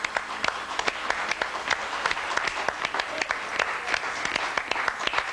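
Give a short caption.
Studio audience applauding, a dense run of hand claps with single sharp claps standing out.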